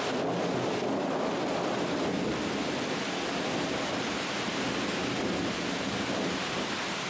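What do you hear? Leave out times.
Heavy rain pouring down on leafy trees and shrubs, a dense steady hiss.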